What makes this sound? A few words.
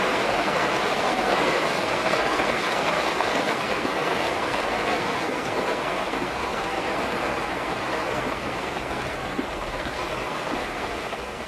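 rain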